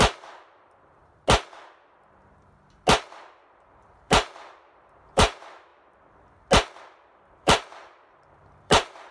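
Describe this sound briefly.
Smith & Wesson Victory .22LR semi-automatic pistol fired slowly in single shots.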